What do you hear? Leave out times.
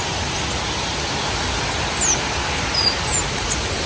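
Steady outdoor background noise in a forest.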